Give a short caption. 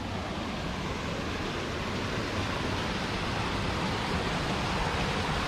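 Stream water rushing down a narrow rock chute at the head of a waterfall: a steady rush that grows gradually louder.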